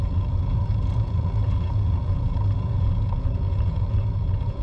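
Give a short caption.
Steady low rumble of a road bike rolling uphill on tarmac, picked up through a bike-mounted GoPro in its housing.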